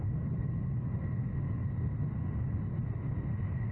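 Steady aircraft engine drone in flight: a constant low rumble with a steady high whine over it.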